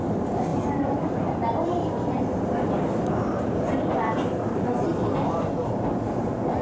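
Inside a moving train: the steady rumble of the carriage running along the rails.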